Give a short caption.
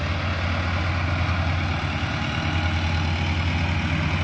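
Diesel engines of a Sonalika tractor and an excavator running steadily.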